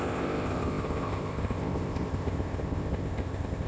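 Motorcycle engine running steadily, a low even hum with no change in pitch.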